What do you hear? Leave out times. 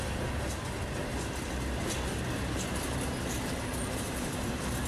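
Herzog ballast train's steel hopper cars rolling past at close range: a steady, loud rumble of wheels on rail, with faint repeated wheel clicks.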